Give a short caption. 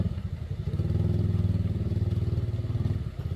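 Small motorcycle engine revving in swells, straining under load as it is pushed up a steep mud slope.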